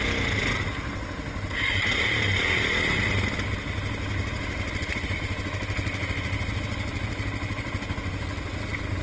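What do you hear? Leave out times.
Dual-sport dirt bike engines running at low revs on a rutted dirt trail.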